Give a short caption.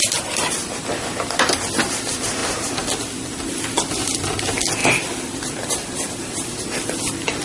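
Pencil sketching on paper: quick, light, scratchy strokes going back and forth, with small ticks as the pencil tip touches down.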